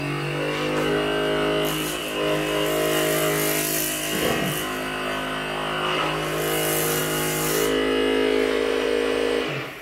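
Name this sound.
massage gun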